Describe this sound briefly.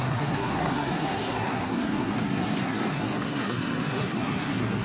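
Engines of several race pickup trucks running hard around a dirt-dusted track, their pitch rising and falling as the drivers get on and off the throttle.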